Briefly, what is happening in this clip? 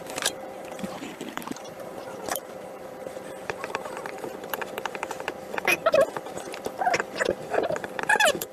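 A spoon stirring batter in a glass mixing bowl, with light clinks and scrapes against the glass.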